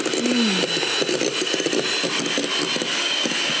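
Electric hand mixer running at a steady speed, its beaters whisking a batter of sugar, flour and margarine in a glass bowl, with a high, even motor whine over the whirr of the beaters.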